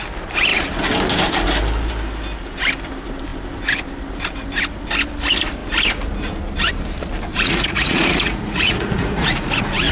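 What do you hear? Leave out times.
Small electric motors of radio-controlled off-road model cars whining in short, irregular bursts of throttle, rising and falling in pitch.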